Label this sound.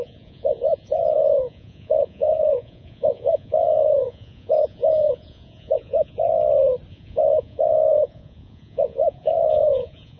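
dove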